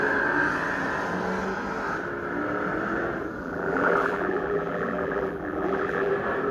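Car engine running and revving, muffled, from a film playing on an exhibit display screen and heard through its speaker.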